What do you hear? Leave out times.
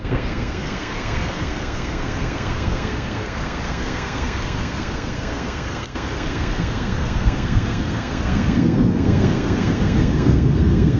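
Heavy rain in strong, gusting wind: a dense, steady rush of rain.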